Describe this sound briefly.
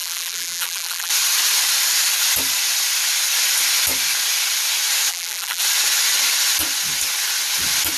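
Floured, parboiled beef shank pieces sizzling steadily in hot oil in a stainless steel frying pan.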